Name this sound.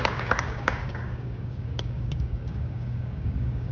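applause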